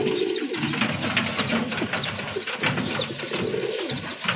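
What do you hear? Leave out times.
Domestic pigeons (a Girebaaz breeding pair) cooing repeatedly in wooden nest boxes, with wing flaps and rustling, over a steady thin high chirping.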